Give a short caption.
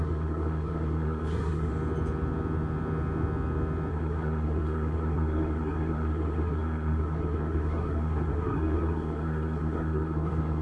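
Steady cabin noise of an Airbus A320 in flight: the jet engines and rushing air running evenly, with several steady humming tones.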